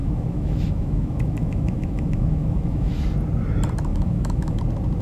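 Keystrokes on a MacBook laptop keyboard, typed in a few short runs of quick clicks over a steady low hum.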